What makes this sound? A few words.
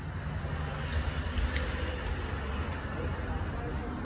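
traffic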